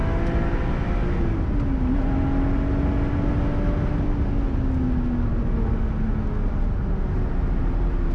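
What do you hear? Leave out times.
The supercharged 3.5-litre V6 of a Lotus Exige S Club Racer heard from inside the cabin at track speed. The engine pulls hard through the gears.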